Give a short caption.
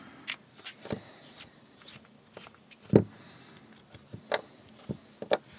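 Scattered light clicks and taps from handling the dismantled padlock's steel housing and brass parts while its heavy screws are taken out.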